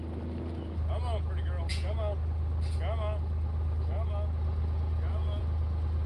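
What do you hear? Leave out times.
Pickup truck driving on a dirt ranch road, a loud steady low rumble throughout.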